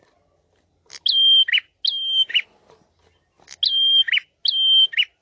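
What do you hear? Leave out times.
A caged prenjak, a small rufous-capped warbler, calling repeatedly.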